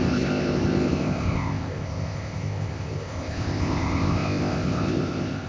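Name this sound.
truck engine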